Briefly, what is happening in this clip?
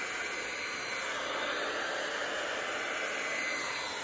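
Handheld hair dryer running on its cool setting: a steady rush of blown air with a faint high whine, swelling and easing as it is moved around.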